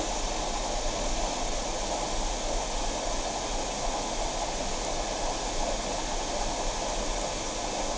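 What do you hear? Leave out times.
Steady rushing background noise with a low electrical hum underneath, flickering slightly in loudness.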